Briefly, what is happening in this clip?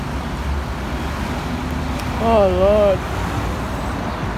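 Street traffic: cars and a city bus passing, a steady rumble of engines and tyres that slowly grows louder.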